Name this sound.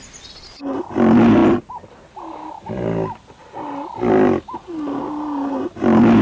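cattle, rhino, gull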